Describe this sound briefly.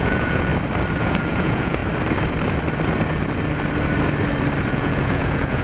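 Kawasaki ZR-7's air-cooled inline-four running at steady road speed with wind rushing over the onboard microphone.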